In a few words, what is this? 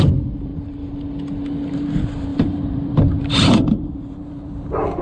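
scrape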